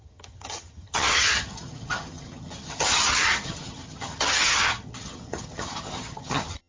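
Strip-cut paper shredder running with a low motor hum, shredding painted paper into strips. Three loud bursts of cutting come as sheets are fed through, and the sound cuts off abruptly near the end.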